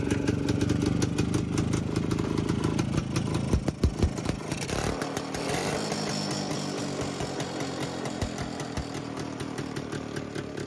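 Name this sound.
motorcycle engine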